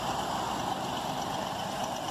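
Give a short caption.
A heavy engine running steadily, with the rush of breaking surf.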